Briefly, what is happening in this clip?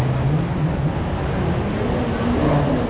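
A steady low rumble with indistinct voices murmuring through it.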